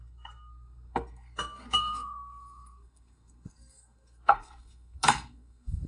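Glass and other kitchen items handled on a counter: a string of sharp knocks and clinks, one of which rings on for about a second, then a dull thump near the end.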